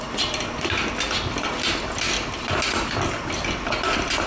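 Light metallic clinks and taps at irregular intervals, a dozen or so, as a dog's nose bumps a metal-framed touch lamp and its shade panels.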